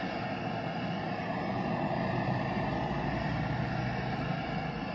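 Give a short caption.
Steady roar of a gas burner running at full flame under a pot of milk tea.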